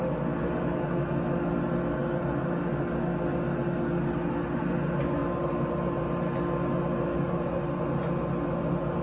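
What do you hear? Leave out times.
A workshop machine's motor running steadily, a constant drone with a fixed-pitch hum that does not rise or fall.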